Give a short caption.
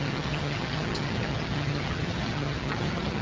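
Steady light rain falling on wet ground and puddles: an even hiss with scattered ticks of single drops.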